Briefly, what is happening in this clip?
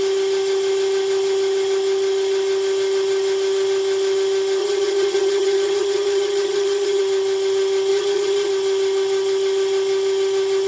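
Pandjiris 30-6AB welding positioner's tilt drive running at its constant speed as it tilts the table: a loud, steady whine held at one pitch, with a hiss over it.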